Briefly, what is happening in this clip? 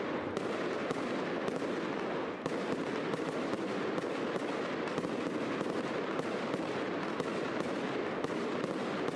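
Aerial fireworks display: rapid, continuous bangs of bursting shells mixed with crackling stars, loud and without a break.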